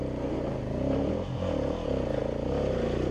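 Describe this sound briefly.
Dirt bike engine revving hard and unevenly as the bike is pushed and ridden up a steep muddy climb.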